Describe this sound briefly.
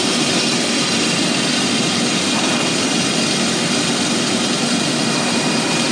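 Water-cooled circular diamond blade of a stone cutting machine sawing through a stack of red Rosso Persia travertine slabs: a steady machine cutting noise.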